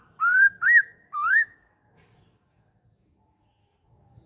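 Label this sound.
songbird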